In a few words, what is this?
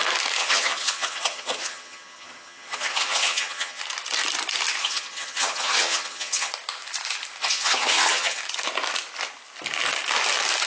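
plastic bag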